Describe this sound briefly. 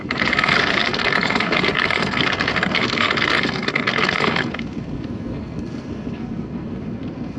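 Rough rushing noise of wind and water on a sailboat under way, with a rapid crackly texture.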